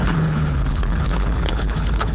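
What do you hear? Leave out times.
Loud onboard sound of a Mitsubishi Lancer EX turbo rally car's turbocharged four-cylinder engine at high, fairly steady revs, heard from inside the cabin. The noise of tyres on gravel fills the sound, and sharp clicks of loose stones strike the car.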